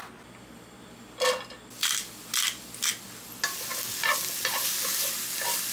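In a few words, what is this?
kitchen knife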